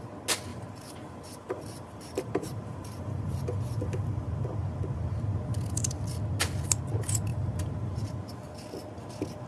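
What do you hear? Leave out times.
Kitchen knife cutting raw potatoes into wedges held in the hand, with scattered clicks and light taps as the blade goes through and pieces drop into a stainless steel saucepan, over a low hum.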